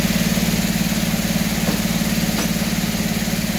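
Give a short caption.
Circular sawmill running, its large head saw spinning as oak is fed through it and sawn into boards.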